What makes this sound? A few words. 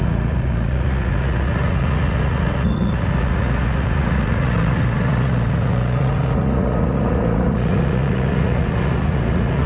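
motorcycle engine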